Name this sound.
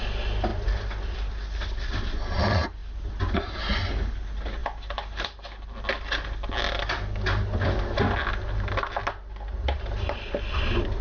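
clicking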